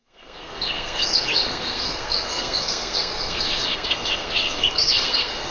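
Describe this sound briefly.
Several small birds chirping and singing, many short swooping notes overlapping, over a steady rushing outdoor background noise.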